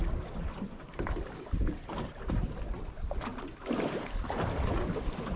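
Wind on the microphone and water slapping against a small boat's hull, with scattered knocks and clicks from handling a spinning rod and reel.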